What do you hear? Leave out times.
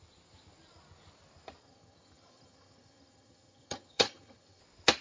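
A hammer knocking a nail into a bamboo fence crossbar where it meets the post.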